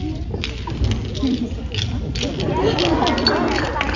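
Indistinct chatter of several people talking at once, growing busier in the second half, with a few short sharp clicks scattered through it.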